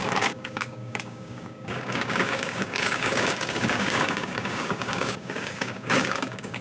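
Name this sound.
knife chopping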